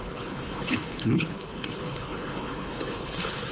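A man eating, with faint small mouth clicks and one short rising 'mm' grunt of approval about a second in.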